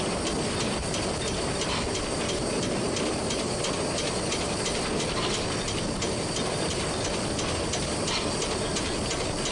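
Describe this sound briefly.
Running sound in the cab of a 1925 Belgian-built steam locomotive under way: a steady hiss of steam, with the wheels clicking evenly over the rail joints.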